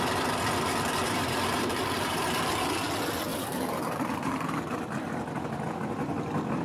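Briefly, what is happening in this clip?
Drag car engines running.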